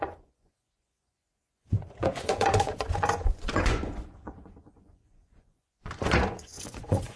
Opening and Closing of a Fridge with wiggling glass bottles